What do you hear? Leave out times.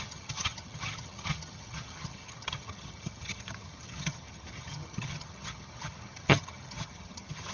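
Scattered light clicks and knocks of a metal camp pot and a stick being handled at a stone campfire ring.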